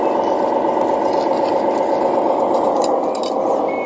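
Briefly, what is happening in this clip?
Radio-controlled hydraulic wheel loader at work: a steady electric whine from its hydraulic pump and drive that dips in pitch several times as the load changes. A model's reversing beeper sounds in three runs of short, high beeps.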